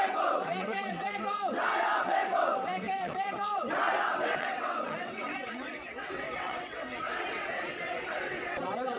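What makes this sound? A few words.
crowd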